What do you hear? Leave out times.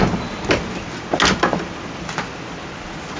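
Metal shaper running a cut on a metal plate in its vise, the ram and tool making rapid irregular rattling clicks.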